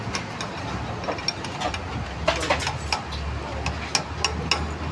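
Small metal clicks and clinks of a Yamaha RX100's steering stem and cone-set bearing parts being worked by hand during a steering bearing change, heard as scattered, uneven taps. A steady low engine hum runs underneath.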